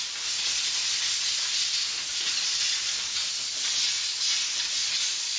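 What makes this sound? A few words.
air blow gun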